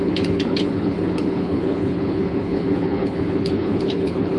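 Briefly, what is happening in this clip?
Pot of grape leaves blanching in water on a gas stove: steady bubbling over a steady low hum.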